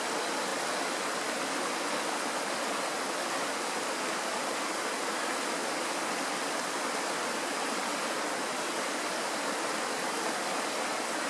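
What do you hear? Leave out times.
Kirowa Woda, a Tatra mountain stream, rushing over slate rocks in a small white-water cascade: a steady, unbroken rush of water heard close up.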